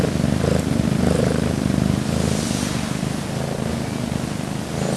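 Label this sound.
cat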